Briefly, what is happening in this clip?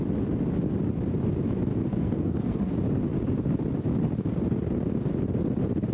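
Steady rush of wind on the microphone and water along the hull of a bass boat running fast, with no clear engine note standing out.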